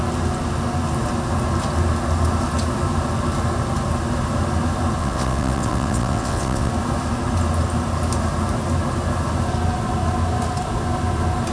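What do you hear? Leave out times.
A steady low hum and rumble, like a running fan or motor, with a light hiss on top and a few faint clicks and taps.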